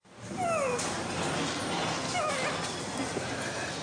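Baby macaque giving two short calls that each fall in pitch, the second coming a little under two seconds after the first.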